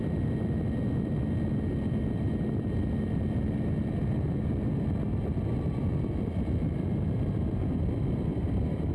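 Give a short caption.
Suzuki V-Strom DL650's 645 cc V-twin engine running at high revs on the move, heard under heavy wind rush over the microphone. The sound stays loud and steady.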